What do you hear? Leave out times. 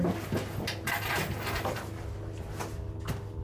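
Scattered knocks and clatters of small objects being handled and set down close by, over a steady low hum.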